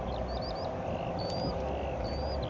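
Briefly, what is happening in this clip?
Boeing 747-8i's four GEnx turbofan engines giving a steady jet rumble as the airliner climbs away. Small birds chirp close by throughout, with many quick high notes, most of them falling in pitch.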